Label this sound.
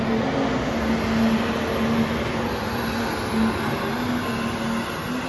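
tractor engine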